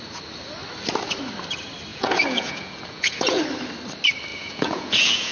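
Tennis ball being struck by rackets and bouncing on a hard court during a rally: sharp pops about a second apart, each with a short falling ring, mixed with brief high squeaks of tennis shoes on the court.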